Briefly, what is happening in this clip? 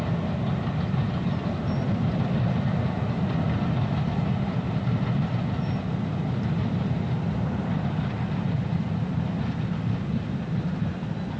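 Heritage diesel locomotive working past with its train.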